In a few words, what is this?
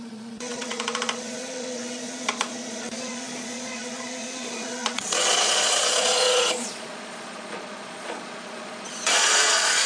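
hammer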